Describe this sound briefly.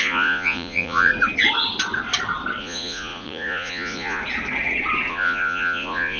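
White-rumped shama calling in dense, fast runs of chattering, squawky notes and short whistled phrases, the mating calls used to bring shamas into breeding condition. Sharp clicks are scattered through the calls.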